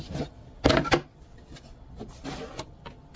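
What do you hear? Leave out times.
A few hollow wooden knocks with some rubbing from the old pine cat tower being handled.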